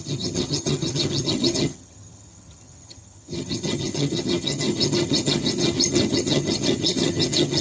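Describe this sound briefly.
Flat hand file rasping back and forth in quick, even strokes across a small screw clamped upright in a vise, filing the screw by hand.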